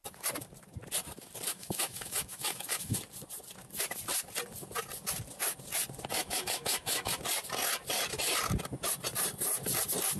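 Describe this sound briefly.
Quick, repeated scraping strokes of a tool rubbing over a rough surface, in runs with short pauses now and then.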